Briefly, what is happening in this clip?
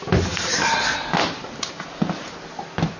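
An interior door pushed open by hand.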